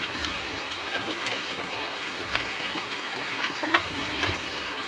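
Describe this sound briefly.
Steady rushing of running water, with a few faint clicks here and there.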